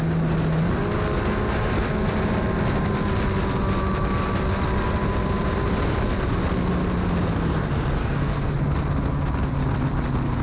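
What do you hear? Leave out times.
Snowmobile engine running at speed under the rider.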